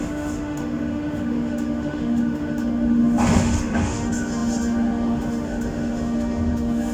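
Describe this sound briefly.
Berlin U-Bahn class H train standing at a station platform, its onboard equipment giving a steady low hum with a fainter high tone.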